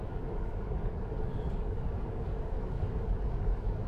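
Steady road and wind noise inside the cabin of a Tesla Model 3 at highway speed, about 88 km/h: tyre roar and rushing air with no engine note, as the car is electric.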